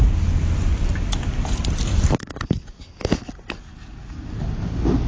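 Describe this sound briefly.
Low rumble from a 2021 Sinnis Terrain 125 motorbike on the move, engine and wind on the camera mixed together.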